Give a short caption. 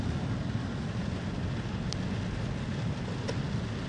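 Inside a car driving in the rain.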